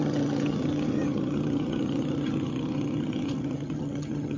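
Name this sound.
road traffic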